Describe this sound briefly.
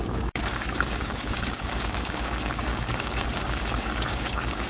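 Pompano fish stewing in a pan of tomato, onion and green onion sauce, the sauce bubbling steadily with small pops.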